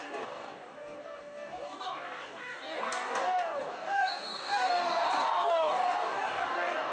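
Several voices shouting and calling over one another on a football pitch, growing louder about four and a half seconds in, with a short, steady referee's whistle just before.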